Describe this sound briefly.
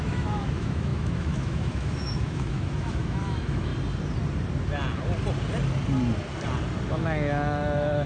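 Steady low rumble of street traffic, with a few scattered voices talking in the background.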